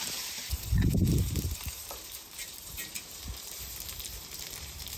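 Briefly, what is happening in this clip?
Beaten eggs sizzling as they are poured onto a hot flat-top griddle.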